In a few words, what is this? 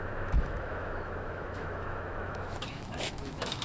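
ambience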